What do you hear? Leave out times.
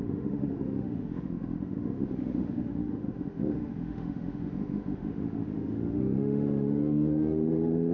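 Honda CBR600RR inline-four sportbike engine through a Leo Vince exhaust, heard on board.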